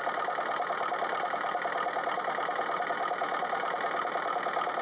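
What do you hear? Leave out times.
Ferguson TEF-20's four-cylinder diesel engine idling steadily, freshly started from cold. It is running on three of its four cylinders: number three cylinder is not firing, and the owner blames its injector nozzle.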